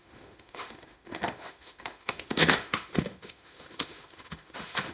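Cardboard toy box being handled: irregular rustles, scrapes and knocks, starting about a second in.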